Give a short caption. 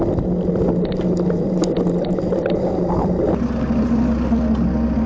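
Rumble and rattle on a bike-mounted camera riding a gravel trail, with scattered clicks and knocks.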